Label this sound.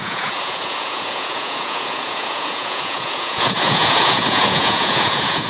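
water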